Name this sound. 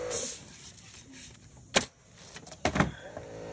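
motor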